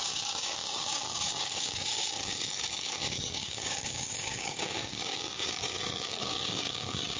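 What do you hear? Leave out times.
MIG welding arc from a Blue Arc 350 welder crackling steadily as a bead is run along a steel angle.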